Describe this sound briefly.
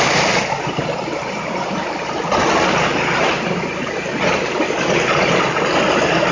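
Shallow river water rushing over rocks, a steady wash of noise.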